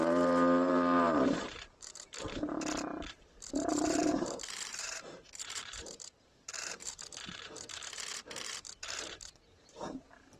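Cape buffalo bull bellowing in distress while lions drag at it: one long, loud moan whose pitch drops at the end, then two shorter, quieter calls and scattered short noises.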